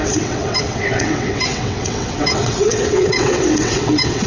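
A portable USB magnetic hard drive clicking steadily, one sharp click a little under every second with fainter ticks between. This constant clicking is the kind of noise that warns the drive may be failing, so its data should be backed up.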